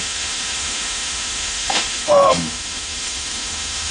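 Sliced peppers, onions and mushrooms sizzling steadily in a light coating of oil on a Blackstone flat-top griddle over medium-low heat. A brief voice cuts in about two seconds in.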